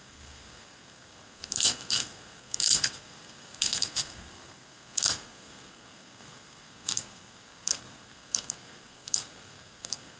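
Blue glitter slime being squeezed and poked by hand, giving about a dozen short, sharp sticky pops and clicks at irregular intervals, the loudest in the first half. It is heard faintly, as played back from a screen's speaker.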